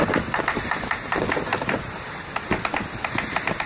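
Tablet volume-down button clicked over and over in quick succession, in two fast runs with a short lull around the middle, scrolling down the recovery-mode menu.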